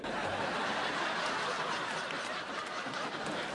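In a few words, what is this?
audience laughter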